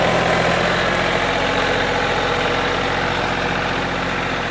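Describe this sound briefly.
Compact John Deere tractor's diesel engine running as it carries a log on loader pallet forks, the revs rising and falling a few times.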